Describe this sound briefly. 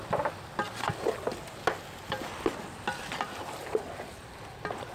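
A wooden spatula knocks and scrapes against the side of a large metal pot while chunks of meat are mixed with chili powder and spices.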